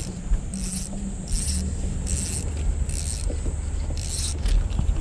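A fishing reel being cranked to bring in a hooked stingray: six evenly spaced high whirring bursts, about one handle turn a second.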